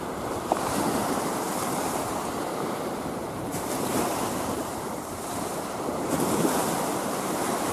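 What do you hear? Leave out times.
Small sea waves breaking and washing up a sandy, shell-strewn beach.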